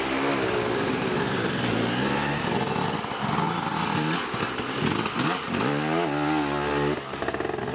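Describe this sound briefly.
Enduro dirt bike engine revving up and down over and over as the rider works the throttle along a wooded trail.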